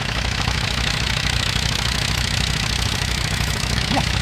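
Tractor engine running steadily at idle with a low, even throb.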